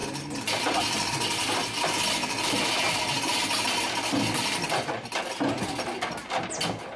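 Metal chain rattling and clicking as stacked loudspeaker cabinets are hoisted up a truss, with a couple of heavier wooden knocks from the cabinets being shifted about halfway through.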